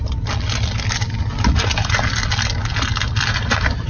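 Small plastic packets crinkling and rustling as they are handled, with irregular light clicks and taps throughout.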